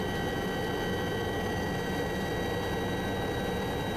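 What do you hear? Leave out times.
Helicopter cabin noise in flight: a loud, steady drone of the engine and rotor with several steady high whining tones over it.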